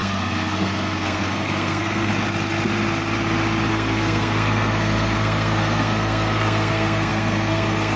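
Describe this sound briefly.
Sonalika DI-50 RX tractor's diesel engine working under load as the tractor pushes through deep paddy-field mud.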